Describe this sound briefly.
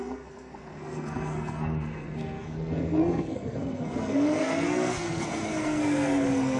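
Car engines accelerating hard, the revs climbing and dropping several times.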